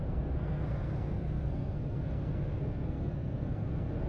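Steady engine hum and road noise of a vehicle moving through city traffic, with an even rush of noise over it.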